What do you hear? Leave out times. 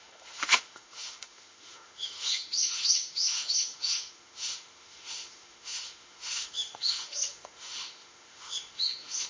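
A sticky lint roller rolled in repeated strokes over a Shiba Inu's fur, each stroke giving a quick run of high squeaks and crackles as the adhesive sheet peels off the coat.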